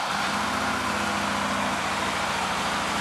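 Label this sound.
motorcycle engine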